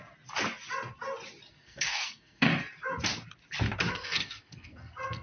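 A dog barking and yipping in a quick string of short barks.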